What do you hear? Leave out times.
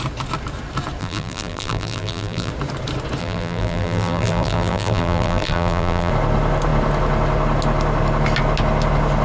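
Light clicks and taps of small plastic casing parts and screws being handled.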